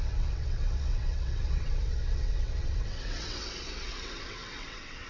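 A low, steady machine hum that stops about two and a half seconds in, leaving a faint hiss.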